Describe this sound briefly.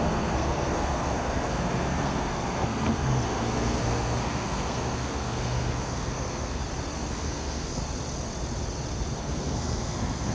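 Steady city road traffic: the continuous hum of car engines and tyres on a multi-lane road.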